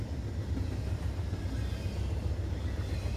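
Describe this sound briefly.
Amtrak passenger train rolling past, its wheels on the rails making a steady, loud rumble.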